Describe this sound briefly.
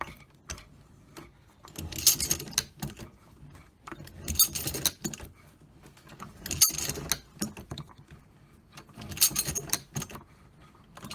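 Metallic clinking and rattling of brass .303 blank cartridges and the steel mechanism of a 1917 Maxim/Vickers belt filling machine as rounds are fed into a canvas ammunition belt.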